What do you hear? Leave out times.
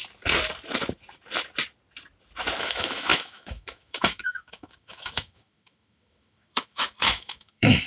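Wrapping paper being torn and crinkled off a stack of CD jewel cases, in irregular rustling bursts with short pauses, and a few sharp clicks and knocks.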